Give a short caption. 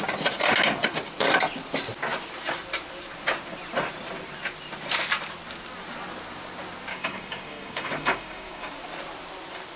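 Steel tie wire being twisted onto rebar mesh with pliers, a cluster of metallic clicks and clinks.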